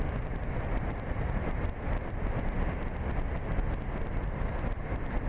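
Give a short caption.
Steady, loud roar of Niagara's Horseshoe Falls, with water still pouring over an ice-crusted brink.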